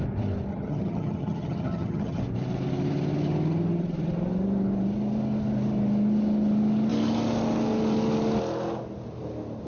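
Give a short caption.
Mud truck engines revving hard as the trucks churn through a deep mud pit, with mud and water splashing.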